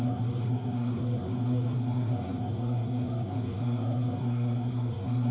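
Steady low hum, unchanging in pitch and level, from the vape chamber system's pump running while vapour is delivered into the chamber.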